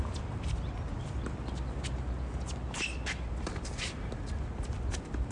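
Tennis rally on an outdoor hard court: sharp pops of racquets striking the ball, the loudest just after the start and more about two and a half and three and a half seconds in, with ball bounces and the scuff of players' shoes between.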